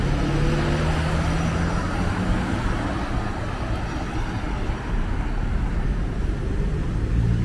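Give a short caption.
Road traffic: cars running past.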